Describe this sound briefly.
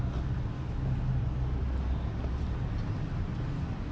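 Street traffic noise with vehicle engines running.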